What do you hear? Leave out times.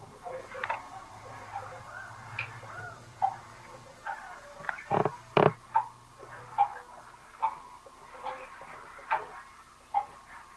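Soft, irregular taps and clicks of a baby's fingers patting a tabletop while popping bubbles, with faint baby coos.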